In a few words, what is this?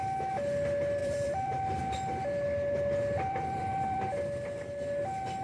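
crossing alarm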